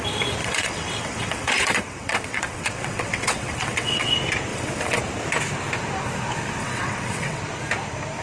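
Metal utensils clanking and tapping against a large aluminium biryani pot as cooked long-grain rice is tipped from a steel strainer over the chicken masala, with a loud clatter a little over a second in and lighter taps after it.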